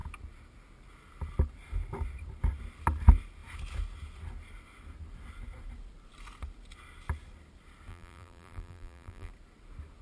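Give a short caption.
Enduro motorcycle engine idling steadily, with a few sharp knocks.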